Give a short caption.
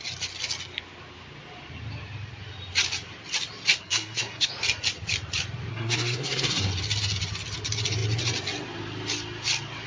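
A thin stick scraping and tapping on stone paving.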